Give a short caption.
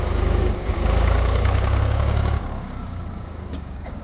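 Diesel engines of a backhoe loader and tractor running at work, the deep engine rumble swelling and easing several times.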